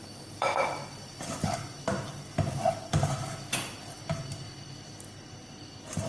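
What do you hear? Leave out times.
A spatula scraping and knocking against a frying pan as fried prawns in sauce are lifted out onto a plate.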